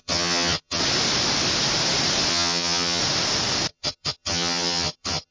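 Hurricane-force wind and heavy rain on a camcorder microphone: a loud, steady hiss. The sound cuts out completely for split seconds several times, most often in the second half.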